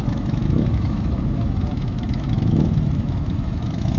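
Motorcycles riding past one after another at low speed, their engines running in a steady mix of engine sound.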